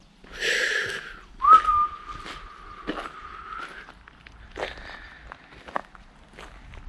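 A person whistles one long, steady note that flicks up slightly at the start, after a short breathy rush, while footsteps sound on gravel and rubble.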